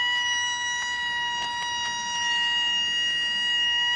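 A works hooter sounds one long, steady, high note, signalling the end of the shift.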